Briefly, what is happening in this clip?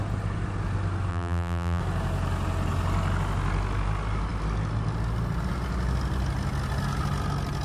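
Vintage tractor engines running as the tractors drive past.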